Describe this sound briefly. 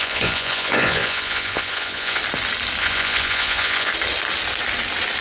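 Tomato wedges sizzling steadily in hot oil in a nonstick frying pan, stirred with a steel spatula that clicks and scrapes sharply against the pan now and then.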